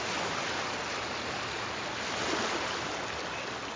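Small waves washing and breaking on a stony beach: a steady rush of water, slightly louder about two and a half seconds in.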